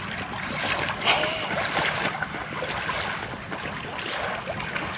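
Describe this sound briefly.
Steady outdoor wind and water ambience, a soft even rush with no distinct event standing out.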